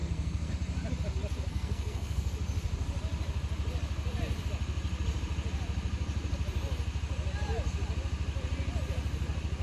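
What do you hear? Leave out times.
Vehicle engine running over a steady low hum.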